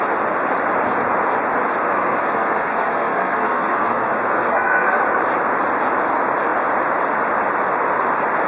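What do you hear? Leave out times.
Steady outdoor background noise.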